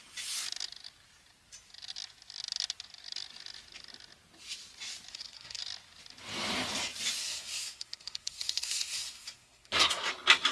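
Hands rubbing and pressing on the leather cover of a car front seat, with scattered scrapes and rustles, a longer louder rustle about six and a half seconds in, and a quick run of clicks and knocks near the end.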